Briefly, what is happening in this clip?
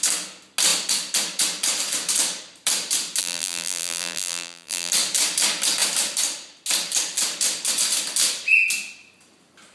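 A short whistle blast.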